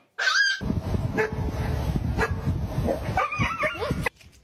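Dogs barking and yipping: a short high yip about half a second in, then a few barks near the end over a loud low rumble of noise that cuts off suddenly.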